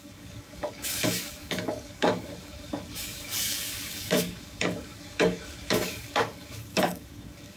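Wooden spatula stirring vegetables in a stainless steel frying pan: sharp knocks and scrapes against the pan, about a dozen in all, over the hiss of the vegetables sizzling, which swells about three to four seconds in.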